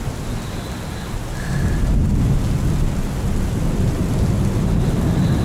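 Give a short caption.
Steady rain with rolling thunder.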